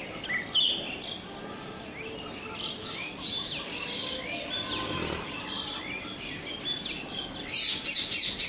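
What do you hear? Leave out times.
Rose-ringed parakeet calls.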